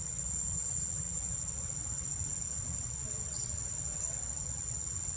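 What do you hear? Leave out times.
Steady high-pitched insect chorus, a continuous shrill buzz with no break, over a low steady rumble.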